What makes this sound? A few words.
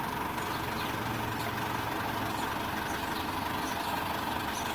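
construction machine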